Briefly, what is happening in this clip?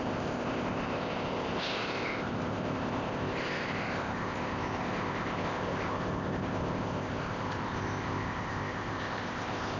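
Old articulated tram running slowly round a curve toward the listener over steady city traffic noise.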